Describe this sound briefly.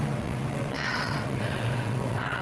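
A woman breathing hard from exercise.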